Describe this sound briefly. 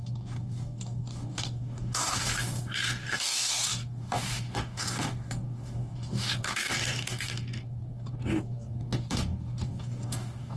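Dry whole corn kernels scooped from a plastic bucket and poured through a plastic funnel into a cotton flannel tube, rattling and pattering in a few bursts, with scattered clicks of kernels and scoop. A low steady hum runs underneath.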